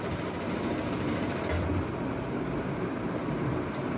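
Sewing machine running steadily, stitching a dart into blouse fabric, with one short knock a little under two seconds in.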